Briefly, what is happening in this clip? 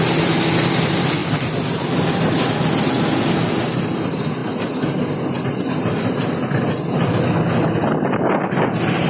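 Auto-rickshaw engine running steadily under way, a loud low drone mixed with road and wind noise, heard from inside the passenger compartment.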